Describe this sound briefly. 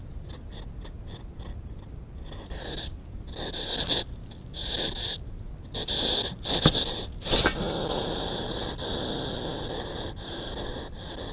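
European hedgehog huffing and snorting.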